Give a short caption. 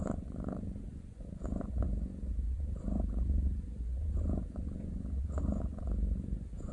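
A cat purring softly and steadily.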